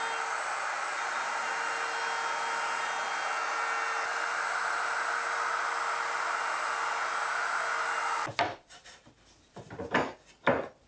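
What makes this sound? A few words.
router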